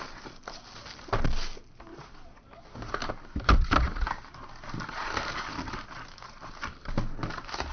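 Plastic shrink wrap torn off a cardboard trading-card box, then the lid flap opened and the card packs crinkling as they are handled and pulled out. There are sharp knocks about a second in and again near three and a half seconds in.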